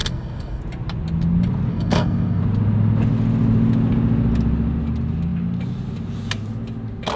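Toyota Tundra pickup driving, heard from inside the cab: a steady low engine and road hum that shifts in pitch a few times and eases off over the second half. Scattered light clicks, the two loudest about two seconds in and near the end.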